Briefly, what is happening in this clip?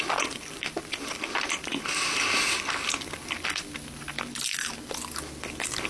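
Biting and chewing a KFC Double Down, the fried chicken breading crunching with many small crackles.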